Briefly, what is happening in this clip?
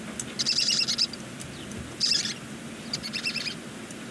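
Barn owl twittering in the nest box: four short bursts of rapid, high chittering pulses, the first two the loudest.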